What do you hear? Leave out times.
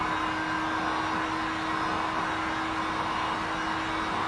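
Handheld electric heat gun running steadily, an even rush of blown air with a steady hum, as it dries freshly brushed touch-up primer.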